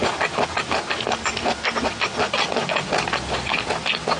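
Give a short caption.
Close-miked chewing of japchae glass noodles and salted octopus.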